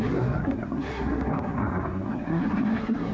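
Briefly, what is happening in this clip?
Low, rumbling gurgle of water moving through a narrow tube, steady with irregular swirls, as water is drawn up the trunk's water-carrying pipes.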